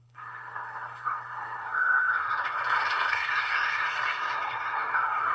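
Model GP28 diesel locomotive's sound decoder playing an EMD non-turbo 567 prime mover starting up. It comes in abruptly about half a second in and grows louder a second and a half later.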